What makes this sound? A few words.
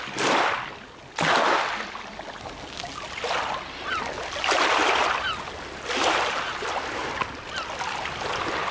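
sea waves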